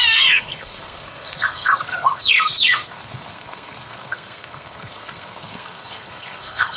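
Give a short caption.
A colony of weaver birds calling at their hanging nests.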